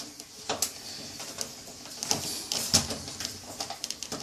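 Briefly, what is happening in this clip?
Scattered plastic clicks, knocks and scraping as the lid-switch plug and its wiring clips are worked loose from under a washing machine's control panel by hand.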